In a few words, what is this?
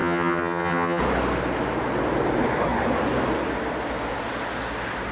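train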